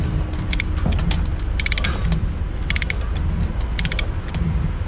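Ratchet-type chain load binder being tightened, its pawl giving a short burst of clicks with each pump of the handle, about once a second, over a steady low rumble.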